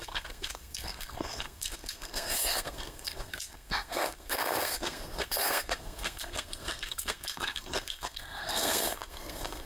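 Close-miked eating of snail noodles (luosifen): several slurps of rice noodles in broth between a steady run of wet chewing clicks and smacks.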